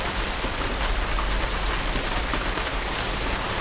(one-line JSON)
{"title": "Pierres, France - Storm", "date": "2017-08-10 14:30:00", "description": "A small storm is falling on an outhouse. It's not long, but in a few time there's a lot of rain. Drops clatter on a big plastic pane.", "latitude": "48.59", "longitude": "1.58", "altitude": "112", "timezone": "Europe/Paris"}